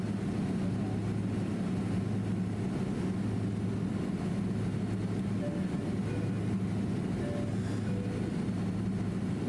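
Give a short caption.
Steady low cabin rumble inside a Boeing 767-300 taxiing, its jet engines at low thrust.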